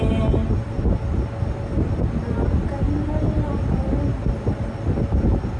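Rumbling, garbled audio from a phone speaker, with faint wavering tones under a dense rumble.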